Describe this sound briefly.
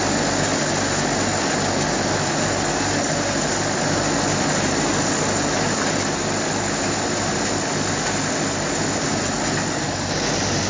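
Kamdhenu tractor-driven thresher running under load while dry crop plants are fed into it.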